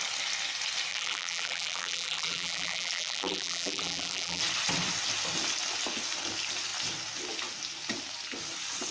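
Shallots, coconut pieces and freshly added spice powders sizzling in hot oil in a pan, stirred with a wooden spatula that clacks and scrapes against the pan again and again. The masala is being roasted before it is ground into a paste.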